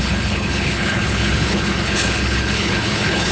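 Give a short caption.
Loaded coal train's Union Pacific coal cars rolling steadily past: a continuous rumble of steel wheels on rail, with a thin, high, steady wheel squeal held throughout and occasional sharp clicks from the wheels.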